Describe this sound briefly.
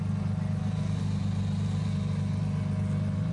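Nissan GT-R's twin-turbo V6 running steadily at the drag-strip starting line.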